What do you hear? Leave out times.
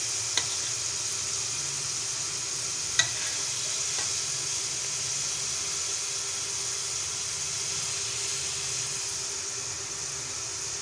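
Sliced onions sizzling as they fry in hot oil in an aluminium pot.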